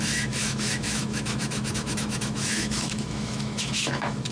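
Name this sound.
coloring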